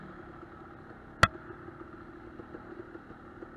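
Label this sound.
dirt bike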